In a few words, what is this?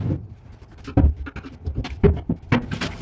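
furniture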